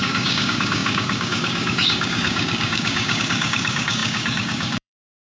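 Engine of a walk-behind rice-field tractor running steadily with a fast, even chugging, cutting off abruptly about four and a half seconds in.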